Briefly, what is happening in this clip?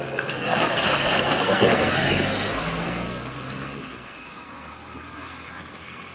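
A vehicle driving through deep floodwater.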